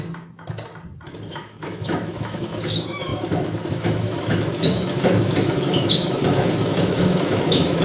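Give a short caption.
Domestic sewing machine: a few clicks.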